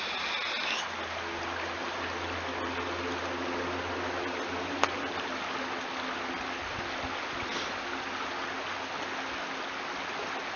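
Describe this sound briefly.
Creek water running steadily, an even rushing wash.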